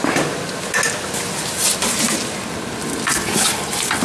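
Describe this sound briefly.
Ratchet wrench loosening a brake caliper pin: scattered metal clinks of the socket and tool.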